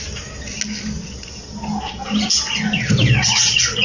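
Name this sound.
birdsong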